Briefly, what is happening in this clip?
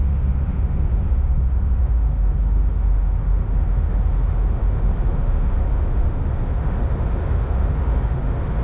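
Car being driven through city streets: a steady low rumble of engine and road noise.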